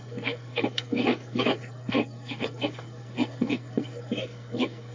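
Uni-ball pen writing on paper: a string of short, faint scratches, a few a second, as figures and letters are written, over a steady low hum.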